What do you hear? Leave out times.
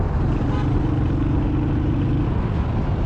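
Royal Enfield Hunter 350's single-cylinder engine running while riding in traffic, under a dense steady low rumble.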